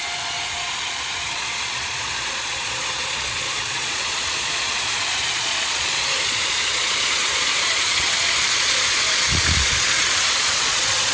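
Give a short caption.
Fountain water falling in many bell-shaped sheets from an overhead frame and splashing onto a shallow paved pool.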